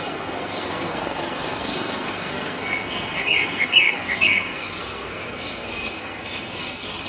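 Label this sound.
bird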